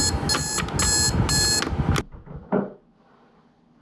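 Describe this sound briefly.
An alarm clock going off.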